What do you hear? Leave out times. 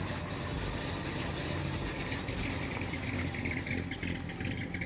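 A 1969 Ford F100's 390 big-block V8, bored and stroked to 434, running steadily as the pickup rolls slowly past at close range.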